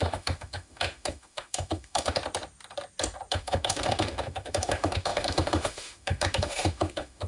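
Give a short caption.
Typing on a computer keyboard: fast runs of key clicks.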